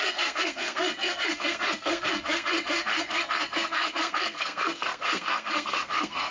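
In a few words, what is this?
hand saw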